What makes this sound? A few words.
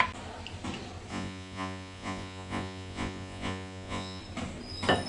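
ticking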